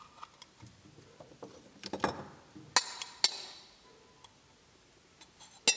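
Handling noise from a steel tin can wound with a copper wire coil as a magnet is brought to it: a knock about two seconds in, two sharp metallic clicks with brief ringing a second later, and another click near the end.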